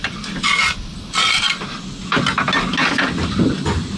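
Thick clay roof tiles scraping and rubbing against one another and the wooden battens as they are handled and slid into place. A few short scrapes, then a quicker run of them in the second half.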